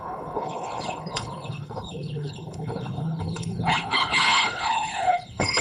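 A rooster crows once, about halfway through, with clucking chickens before it. Near the end comes a sharp metal-on-metal clink that rings briefly, the loudest sound.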